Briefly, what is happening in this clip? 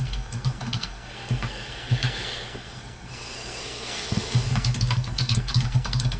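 Typing on a computer keyboard: a rapid, irregular run of keystrokes over a steady low hum.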